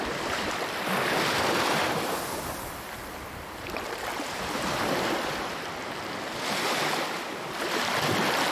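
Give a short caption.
Ocean surf.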